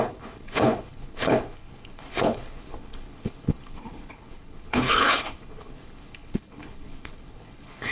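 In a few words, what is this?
dishes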